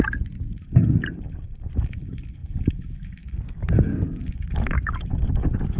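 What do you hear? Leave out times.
Underwater water noise: a steady low rumble of moving water, broken by frequent sharp knocks and rubs as a diver handles a speared greater amberjack and swims with it.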